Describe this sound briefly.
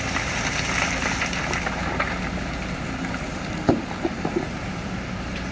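Engine of a sand-excavating machine running steadily.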